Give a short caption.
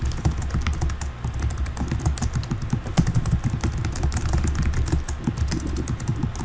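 Continuous typing on a computer keyboard: a fast, unbroken run of keystroke clicks.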